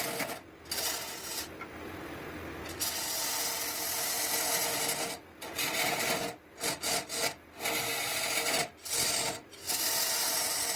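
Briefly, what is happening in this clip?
Wood lathe running with a steady hum.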